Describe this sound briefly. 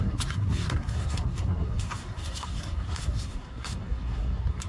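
Wind buffeting the microphone in a steady low rumble, over quick irregular crinkles and clicks of thin plastic seedling trays and nursery pots being handled, with soil rustling as a seedling is lifted out by its root ball.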